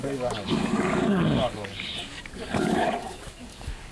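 Rough, roar-like growling calls from a hand-held bamboo-tube noisemaker: a short call at the start, a longer one about a second in that slides down in pitch, and a weaker one near the end.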